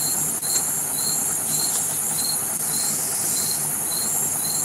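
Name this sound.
cricket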